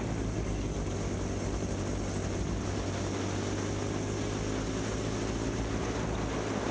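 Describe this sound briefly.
Kid kart's small two-stroke engine running hard at race pace, its pitch climbing and dropping as it accelerates and slows through the lap, over steady wind and road hiss.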